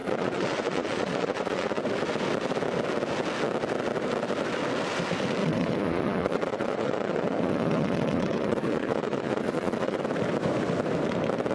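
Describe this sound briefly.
Fireworks display: a dense, continuous barrage of aerial shells bursting and crackling, with many reports following close on one another.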